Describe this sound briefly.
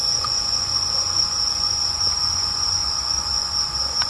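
Night insects, crickets or similar, giving a steady, unbroken high-pitched trill, with a fainter lower trill coming and going.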